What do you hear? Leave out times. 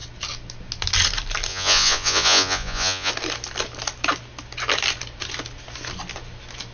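Foil wrapper of a 2024 Panini Luminance Football trading-card pack being torn open and crinkled by hand.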